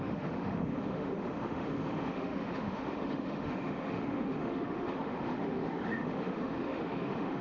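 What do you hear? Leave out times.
Steam-hauled passenger coaches rolling past at low speed over station pointwork, steady wheel and rail noise with repeated clicking as the wheels cross joints and points.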